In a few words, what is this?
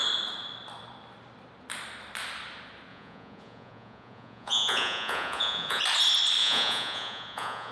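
table tennis ball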